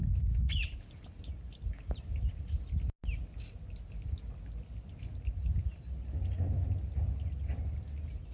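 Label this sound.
wind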